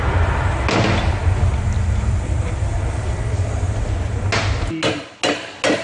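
A steady low hum with two single knocks. A little after the middle the hum cuts off, and a quick run of sharp metallic knocks and clinks follows, from tools and parts on an opened Ford 8.8 rear differential.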